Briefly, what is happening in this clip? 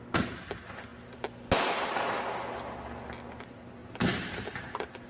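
Aerial fireworks going off.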